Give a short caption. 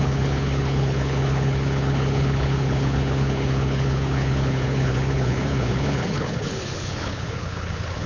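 Diesel engine of a New Holland tractor pulling a grain trailer, running steadily under load.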